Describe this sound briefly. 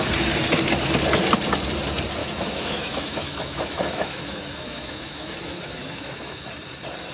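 Narrow-gauge steam train running, with a steady hiss of steam over the rumble and scattered clicks of the wheels on the track.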